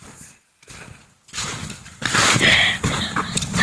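Footsteps crunching through snow, irregular strokes that begin about one and a half seconds in and grow louder.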